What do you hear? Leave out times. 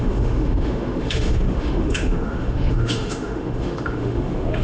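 Close-miked eating by hand: chewing, lip-smacking and wet squishing as fingers mix rice with mutton curry.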